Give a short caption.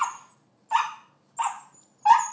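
Puppy barking.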